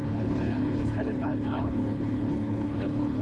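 Small outboard motor running at a steady pace as it drives a boat across choppy water, a constant drone with the noise of wind and wash over it. A voice comes in briefly over the engine about half a second in.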